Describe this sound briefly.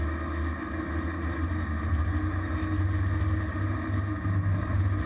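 ATV engine running while being ridden through snow, its pitch rising and falling again and again as the throttle is opened and eased, over a heavy low rumble.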